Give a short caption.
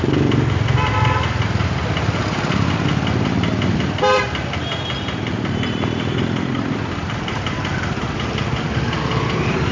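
Road traffic from inside the flow of vehicles: engines running steadily as motorcycles and scooters pass.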